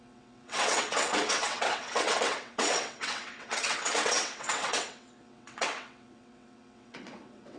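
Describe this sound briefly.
Steel mill clamping-kit parts (T-nuts, step blocks and clamps) clanking and rattling as they are picked out of the set.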